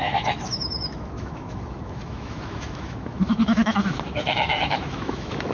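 Goats bleating: three wavering bleats, one right at the start and two close together about three to four and a half seconds in.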